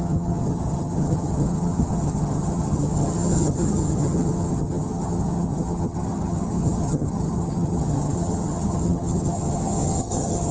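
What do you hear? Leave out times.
Honda Win 100 single-cylinder four-stroke motorcycle running at a steady light-throttle cruise while being ridden, its engine note under heavy wind and road noise on the microphone.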